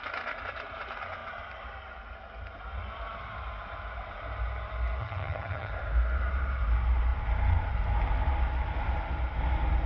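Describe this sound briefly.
Underwater sound of water rushing past a GoPro housing as it is towed, with a steady low rumble and, early on, a faint gliding whine of the towing boat's engine.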